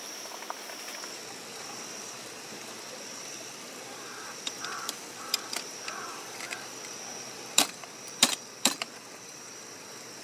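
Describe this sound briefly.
Metal camp cookware being handled: light clinks.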